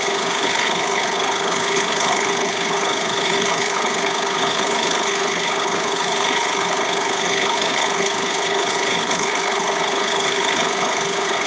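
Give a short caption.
Film projector running: a steady mechanical whir with a fast, even clatter that does not change.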